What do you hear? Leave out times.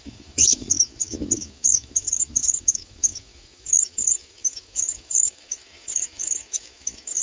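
Pipit nestlings begging: faint, high, thin chirps in quick irregular runs.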